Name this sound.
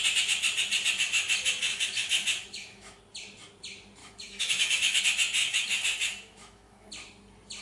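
treepie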